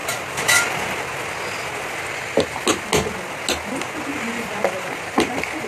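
Small hands tapping and patting a plastic booster-seat tray scattered with rice grains: about six sharp taps, two of the loudest close together about two and a half seconds in, over quiet room tone.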